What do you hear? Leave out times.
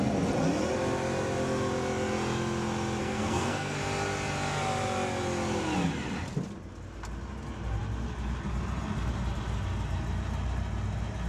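Classic Chevrolet Camaro drag cars' engines running with a steady low rumble.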